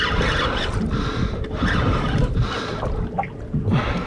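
Spinning reel being cranked to bring up a hooked fish: a whirring hiss that swells with each turn of the handle, a little more than one turn a second, with a short pause about three seconds in. Wind and water noise rumble underneath.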